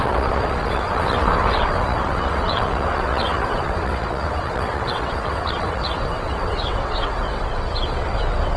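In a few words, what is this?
birds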